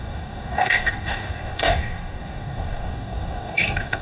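Hand caulking gun clicking as its trigger is squeezed to push out a thin bead of silicone: three sharp clicks, the first two about a second apart.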